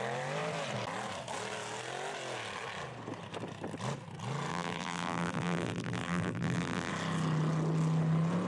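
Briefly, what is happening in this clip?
Mega mud truck's engine revving hard, its pitch rising and falling over and over as the driver works the throttle.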